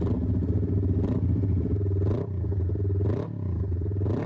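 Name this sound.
motorcycle exhaust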